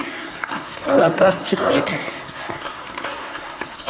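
A man speaking in a couple of short phrases, with quieter background noise and faint scuffs in the pauses.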